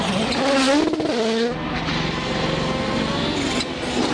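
Rally car engines at speed, revving hard, the pitch climbing and then dropping sharply several times as the cars shift gears.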